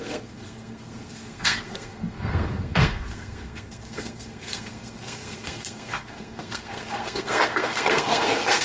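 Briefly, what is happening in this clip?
Intermittent crinkling and rustling of plastic being handled at a desk.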